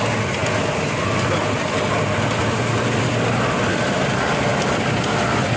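Jeep engine running steadily, a constant low hum under rumbling road noise.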